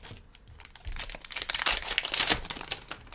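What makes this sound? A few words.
card pack wrapper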